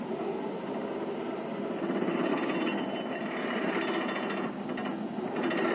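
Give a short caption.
Excavator-mounted hydraulic vibratory pile hammer driving a steel pile into sand: a continuous dense rattling buzz.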